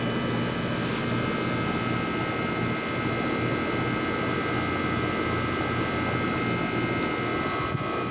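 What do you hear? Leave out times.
Air-conditioner unit running.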